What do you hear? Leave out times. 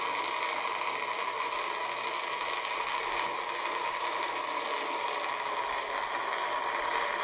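Delta IV Heavy rocket's three RS-68A engines during liftoff and ascent.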